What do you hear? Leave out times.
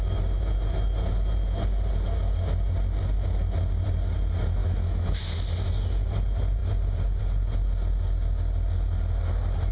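Union Pacific diesel locomotives and a double-stack container train passing close by: a steady low engine rumble and rolling wheel noise.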